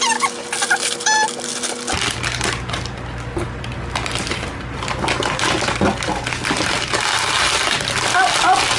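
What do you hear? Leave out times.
Plastic packaging crinkling and rustling in a stream of short clicks as an action figure is unpacked from its cardboard box.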